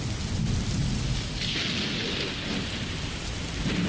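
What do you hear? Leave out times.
Steady rain with low rolling thunder.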